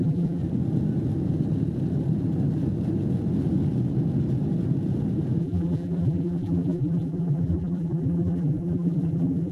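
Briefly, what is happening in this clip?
Steady low engine and airflow noise of an Airbus A330 heard inside the passenger cabin during the climb after takeoff.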